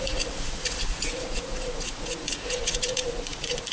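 Light metallic clicks and ticks, irregular and quick, from a battery isolator switch being handled and its small metal fittings turned by hand.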